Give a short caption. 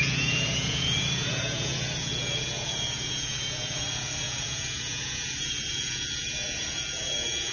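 Nine Eagles Bravo SX small electric RC helicopter spooling up.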